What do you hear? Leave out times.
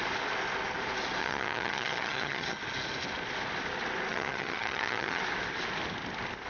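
Helicopter running overhead.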